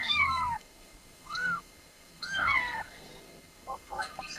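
Very young kittens mewing: several faint, thin, high mews that rise and fall in pitch, a few of them overlapping as more than one kitten calls.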